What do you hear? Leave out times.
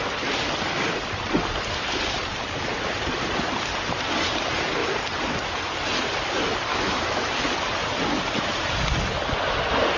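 A dense crowd of farmed catfish thrashing and splashing at the water's surface in a feeding frenzy, a continuous churning rush of water.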